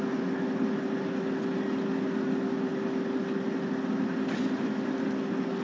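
A steady mechanical hum: two constant low tones over an even rushing noise, unchanging throughout.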